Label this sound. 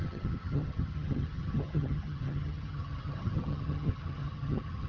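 boat engine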